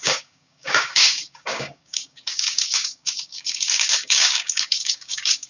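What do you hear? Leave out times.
Plastic wrapping on a pack of trading cards crinkling and tearing as it is opened by hand: irregular sharp crackles throughout.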